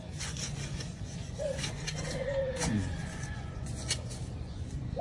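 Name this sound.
dove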